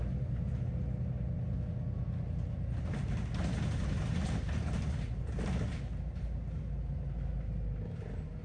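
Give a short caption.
Double-decker bus heard from its upper deck while driving, its engine a steady low drone under road noise and body rattles.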